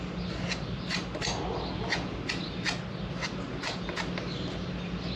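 Light, irregular clicks and crackles, about nine of them, from a thin clear plastic bottle top being flexed and handled while epoxy is spread over its outside.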